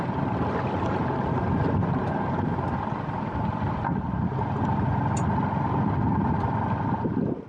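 A boat's engine running steadily under way, a rumble with a steady whine, with wind noise on the microphone. The sound drops away briefly near the end.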